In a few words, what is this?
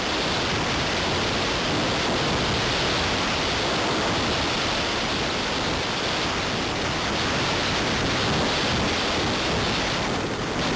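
wind noise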